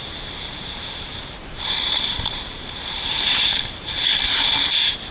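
Sound picked up by a camera submerged on a river bed: a steady high whine, with three short spells of hissing noise and a few sharp clicks about two, three and a half and four and a half seconds in.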